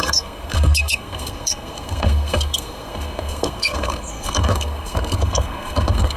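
Small garden birds at a wooden bird table: short, high, thin chirps and calls, several times, over irregular light taps and low thumps as birds peck and land on the wooden table.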